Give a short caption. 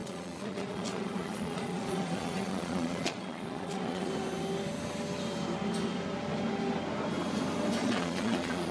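Engine of a small farm vehicle running steadily as it drives along the feed alley pushing feed with a front blade, with metal clanks and rattles.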